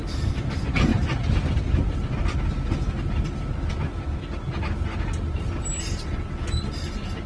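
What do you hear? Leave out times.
Inside a city bus on the move.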